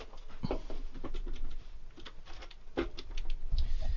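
Irregular light knocks and clicks of a person shifting about and handling the camera inside a van's carpet-lined rear.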